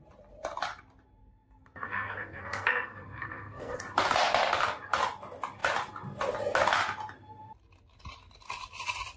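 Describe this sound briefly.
Glass marbles rolling down a carved wooden zigzag track, clicking against the wood and against each other. Scattered single clicks give way to several clattering runs.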